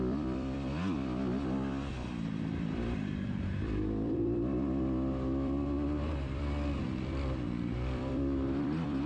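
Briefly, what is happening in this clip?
Dirt bike engine heard from on the bike, revving up and falling back again and again as the rider accelerates, shifts and rolls off around a motocross track, with wind noise and chassis clatter.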